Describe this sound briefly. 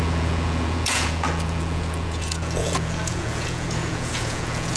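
A compound bow shot.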